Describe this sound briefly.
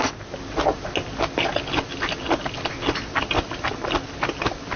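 Eating sounds.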